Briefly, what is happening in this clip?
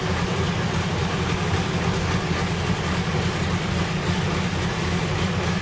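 Light tank's engine idling steadily, a continuous low mechanical running with no change in speed.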